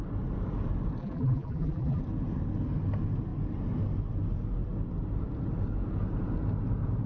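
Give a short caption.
Inside a moving car: steady low rumble of engine and tyre road noise while driving.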